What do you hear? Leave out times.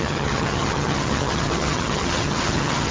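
Waterfall pouring down a rock face into its plunge pool: a steady, unbroken rush of falling and splashing water, heard close up at the base of the fall.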